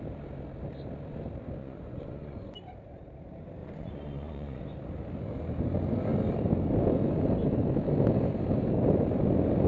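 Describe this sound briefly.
Riding noise on a moving Yamaha FZS V3 motorcycle: wind rushing over the rider's camera microphone, with traffic around.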